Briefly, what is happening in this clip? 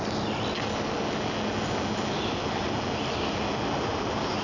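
Small birds giving scattered short, high chirps over a steady background hiss.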